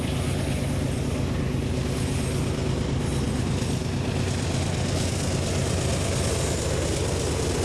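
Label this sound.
freight train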